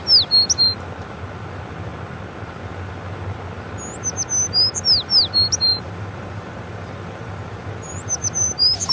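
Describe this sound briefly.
Birds calling in bushland.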